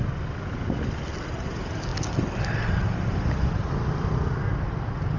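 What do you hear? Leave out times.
Street traffic noise: motor vehicles running close by, with a steady low engine drone throughout.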